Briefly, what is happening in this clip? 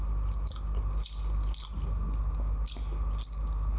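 Close-miked wet chewing, biting and lip-smacking as saucy beef kare-kare (oxtail and tripe in thick peanut sauce) is eaten by hand. Many short sticky clicks and squishes run over a steady background hum.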